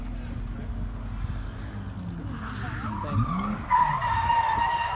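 A race car's engine running and revving, then a loud, steady high-pitched tyre squeal starting about three and a half seconds in and lasting about a second and a half: tyres spinning on the track, typical of a drag-strip burnout.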